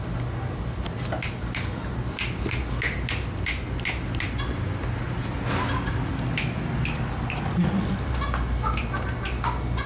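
A quick run of about nine sharp clicks over some three seconds, over a steady low hum.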